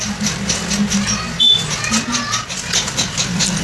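Stiff paper card stock being handled, folded and opened as a cut-paper pop-up card: a run of small rustles, ticks and crinkles. About one and a half seconds in there is a brief, sharp high squeak, the loudest sound, over a low, steady hum.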